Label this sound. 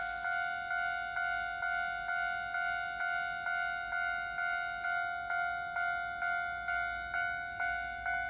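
level crossing alarm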